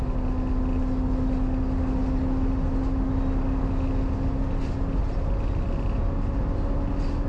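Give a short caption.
Volvo B7 Gemini double-decker bus heard from inside the passenger saloon while under way.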